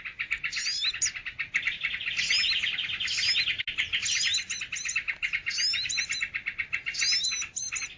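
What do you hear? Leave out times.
A bird-lure recording of a noisy crowd of small songbirds.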